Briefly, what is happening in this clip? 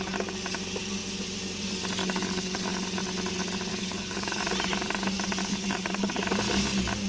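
Scooter engine running steadily while riding.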